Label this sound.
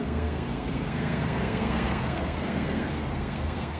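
engine rumble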